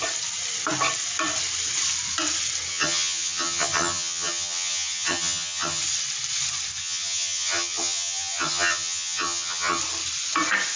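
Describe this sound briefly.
Sliced red onions sizzling in hot oil in a nonstick pan, stirred with a wooden spatula that scrapes and taps against the pan many times.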